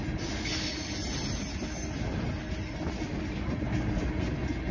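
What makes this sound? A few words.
noise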